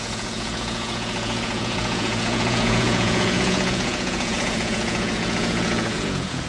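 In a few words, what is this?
truck engine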